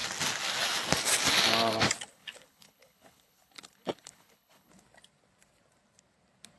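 Loud rustling and scraping close to the phone's microphone for about two and a half seconds, with a brief pitched sound near its end, then scattered faint clicks.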